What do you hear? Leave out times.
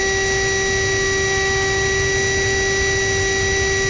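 Onboard sound of a 64 mm electric ducted fan (GWS fan unit with a brushless motor) whining in flight, with air rushing over the airframe.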